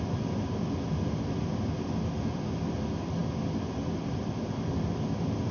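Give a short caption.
DB Class 425 electric multiple unit running, heard from inside its driver's cab.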